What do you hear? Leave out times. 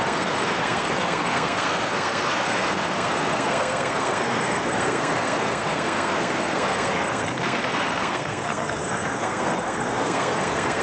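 Steady rush of wind and motor-and-propeller noise picked up by the onboard camera microphone of a high-flying FPV model aircraft, with a constant high whine over it.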